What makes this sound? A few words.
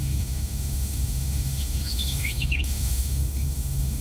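pouring sand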